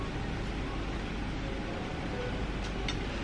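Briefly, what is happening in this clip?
Café room tone.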